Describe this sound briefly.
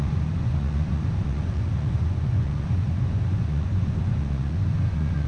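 Steady low rumble of a Boeing 747's four engines and rushing airflow, heard inside the cabin as the jet climbs out after takeoff.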